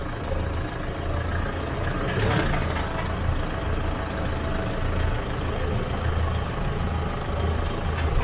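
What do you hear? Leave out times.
Engine of a Toyota Hilux 4x4 pickup running at low speed as it crawls over a log bridge.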